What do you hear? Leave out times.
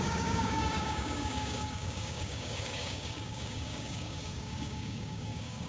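Double-stack intermodal train rolling slowly past: a steady rumble of wheels on rail with clicks over the rail joints.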